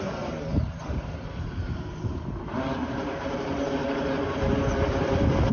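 Megatech Caribbean Cruiser RC boat's electric motor running at speed, a steady whine over the rush of its wake. It eases off about half a second in and picks back up just under two and a half seconds in, with a thump near the end.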